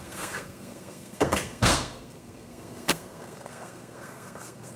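A metal baking pan slid onto an oven rack and the oven door shut, giving a few knocks and clunks with the loudest about two seconds in, then a sharp click about three seconds in.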